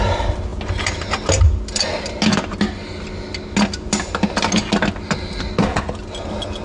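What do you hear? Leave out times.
PVC sink P-trap being unscrewed and taken off with metal slip-joint pliers, as the leaking trap is removed for replacement.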